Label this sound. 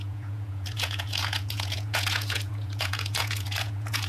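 plastic bag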